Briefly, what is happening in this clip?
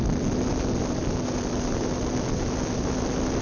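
Airflow rushing over the microphone of a radio-controlled model airplane in flight, with the plane's motor and propeller as a steady tone underneath.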